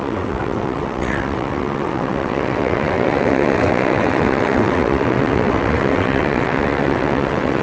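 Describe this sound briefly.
Steady outdoor traffic noise with indistinct voices in the background.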